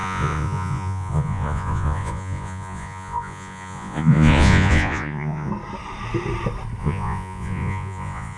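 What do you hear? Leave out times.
Scuba breathing through a regulator heard underwater.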